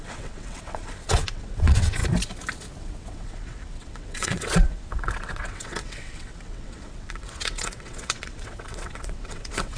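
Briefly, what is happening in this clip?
Plastic piping bag crinkling as it is cut open with scissors and squeezed out into a glass bowl of slime mixture.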